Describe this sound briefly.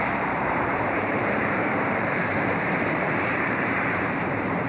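Three ALCo 44 class diesel-electric locomotives hauling a container train past at close range: a loud, steady din of engines and wheels.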